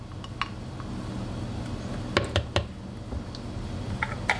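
A tablespoon clicking against a bowl and container while garlic is measured out, a few sharp taps: two close together about halfway through and several more near the end.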